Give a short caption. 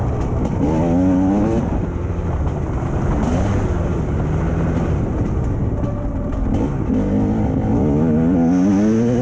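Motocross bike engine heard up close from a camera on the bike, revving up again and again as the rider accelerates and shifts gear.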